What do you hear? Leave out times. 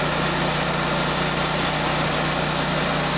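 Wood-Mizer hydraulic band sawmill sawing through a large oak log. The engine runs steadily under load while the band blade hisses through the wood.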